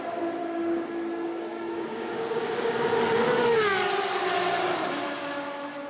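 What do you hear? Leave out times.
Ferrari V12 track cars running flat out down a wet straight. The note of one car falls away as it recedes.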